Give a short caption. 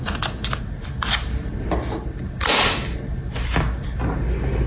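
Small plastic gadgets handled on a tabletop: a run of irregular clicks, taps and rustles as the parts of a wireless lavalier mic and its charging case are picked up and turned in the hands.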